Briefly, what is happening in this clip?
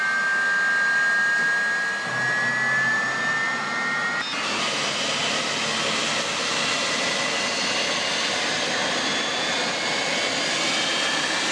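Jet airliner's turbine engine noise at close range.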